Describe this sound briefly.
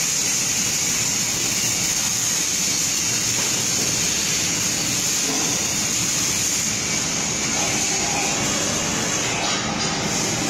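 Robotic wire-fed (MIG) welding arc giving a steady high hiss.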